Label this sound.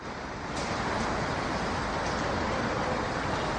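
ambient noise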